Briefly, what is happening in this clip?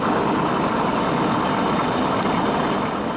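Steady rushing roar of a Coleman camp stove's gas burner running full under a steaming pot, with a few light clicks.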